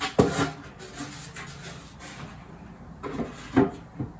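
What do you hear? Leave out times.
Knocks and light thumps of wooden shelf boards being handled and set onto metal wall brackets.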